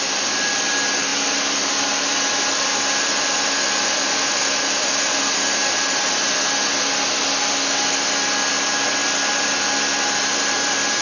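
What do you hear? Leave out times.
Matsuura RA1 CNC vertical machining center powered up and running, a steady whir with a constant low hum and a faint high whine that comes and goes.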